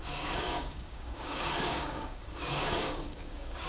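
A Seiko 6309 stainless-steel watch case being rubbed by hand on a fine grey non-woven abrasive pad, in scratchy back-and-forth strokes about once a second. This is the case's top surface getting a brushed finish.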